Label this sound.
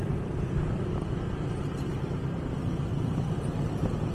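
vehicle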